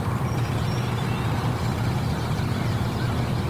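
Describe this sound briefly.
Small birds chirping, short high falling notes scattered throughout, over a steady low outdoor rumble.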